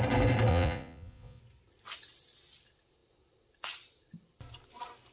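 A steady low rumbling noise that fades out about a second in, then short hisses of aerosol penetrating oil sprayed through a straw onto the rusted, stuck centre screw of a cast iron meat slicer. Light metal clicks follow as a screwdriver tip is set in the screw slot.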